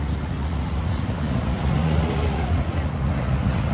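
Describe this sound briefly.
City street traffic: a steady hum of car and minibus engines and tyres, with a low engine drone that grows slightly louder.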